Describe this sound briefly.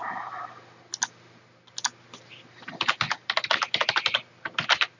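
Typing on a computer keyboard.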